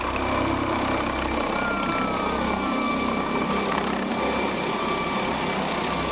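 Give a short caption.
Twin-turbine MD Explorer air ambulance helicopter running at take-off power and lifting off.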